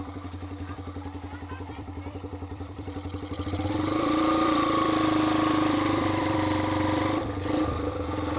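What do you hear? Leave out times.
Kawasaki Binter (KZ200) custom chopper's single-cylinder four-stroke engine running under way, with a steady beat of firing pulses.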